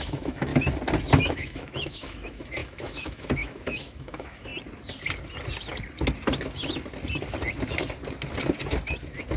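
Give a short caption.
Ten-day-old turkey poults peeping, many short high calls overlapping, with scattered sharp clicks as they peck at the greens and feed trays.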